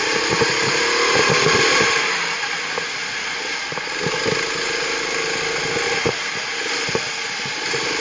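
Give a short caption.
Go-kart engine heard from on board, its pitch rising as it revs up and falling away again, over and over through the laps, with scattered sharp knocks.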